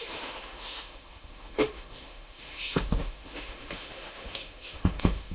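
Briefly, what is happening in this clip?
Soft, irregular thumps and rustles of kittens pouncing and scrambling on a blanket after a dangled feather wand toy, about a dozen scattered taps with no meowing.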